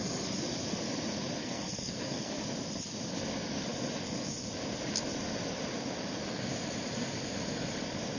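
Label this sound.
camp stove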